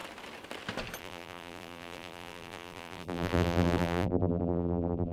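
Heavy rain hissing, coming in suddenly at the start, then a loud low rumble of thunder from about three seconds in. The high rain hiss cuts off abruptly a second later, leaving the deep rumble.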